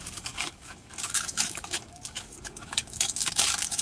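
Dry sal leaves crackling and tearing as the stitched layers of a leaf bowl are pulled apart by hand. It is an irregular run of sharp crackles that comes thickest near the end.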